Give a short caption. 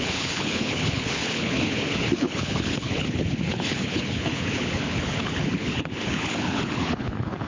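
Strong wind buffeting the microphone: a steady, loud, rough rumble with a hiss above it.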